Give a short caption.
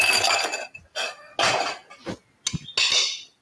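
Metal spoon scraping and knocking in a stainless-steel mixing bowl and pan as tabbouleh and nuts are tipped and tossed, with about ten irregular clatters and faint metallic ringing.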